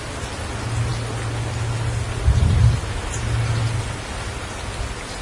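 Steady rain falling, an even hiss of many drops, over a low rumble that swells and fades and is loudest about two and a half seconds in.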